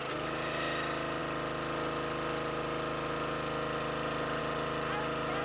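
Pull-start gas engine of a Mighty Mac hydraulic log splitter running steadily as the ram draws back from the wedge. The engine note shifts about half a second in.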